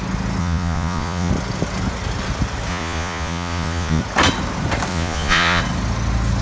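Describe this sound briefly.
An engine running steadily at idle.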